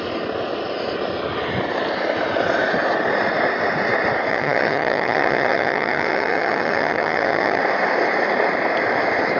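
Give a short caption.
MSR XGK multi-fuel stove running flat out on diesel.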